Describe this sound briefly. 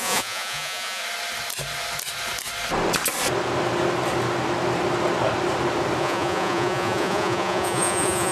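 Workshop power-tool sounds: a pneumatic brad nailer firing sharp single shots into wood.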